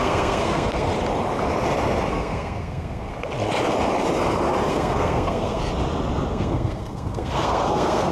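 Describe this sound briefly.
Ocean surf breaking on a sand beach.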